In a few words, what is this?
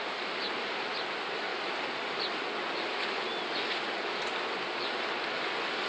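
ambient noise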